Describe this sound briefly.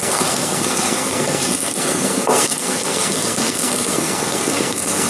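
Red lentil fritters (masoor dal bora) deep-frying in oil in a kadai: a steady sizzle.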